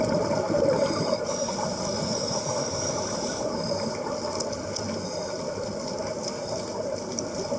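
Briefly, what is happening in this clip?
Underwater hiss and rushing noise.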